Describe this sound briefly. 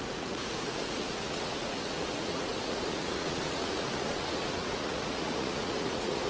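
Wind blowing through a forest canopy.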